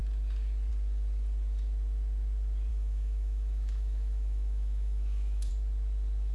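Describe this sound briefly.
Steady low electrical hum with a stack of evenly spaced tones above it, loud and unchanging.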